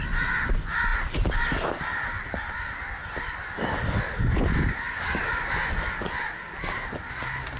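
Crows cawing over and over, with the low thumps and rustle of someone walking fast through grass; the loudest thump comes about four and a half seconds in.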